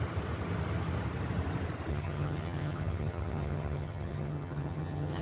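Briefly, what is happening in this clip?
Wind buffeting a phone's microphone: a steady rumbling noise.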